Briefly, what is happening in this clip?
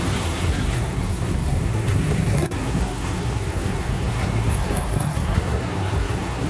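City street traffic: a large coach bus drives past.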